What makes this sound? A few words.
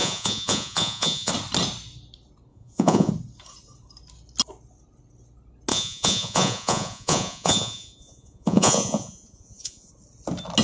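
hammer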